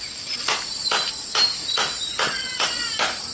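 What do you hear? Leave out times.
Repeated chopping with a blade.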